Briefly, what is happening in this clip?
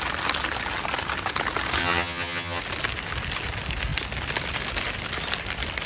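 Steady rain pattering on the tent, a dense hiss of fine drops.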